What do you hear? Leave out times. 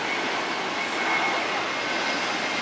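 Bombardier DHC-8 Q400 turboprop airliner taxiing, its two Pratt & Whitney PW150A engines and propellers running at low taxi power: a steady rush with a faint high whine.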